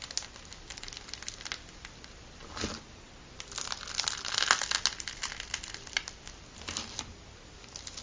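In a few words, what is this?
slime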